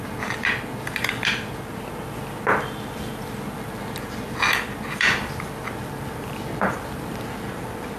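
Small metal cups clinking against a metal pan and being set down on a countertop as they are lifted out with an oven mitt: several short, sharp clinks spread out, the loudest about five seconds in, over a faint steady hum.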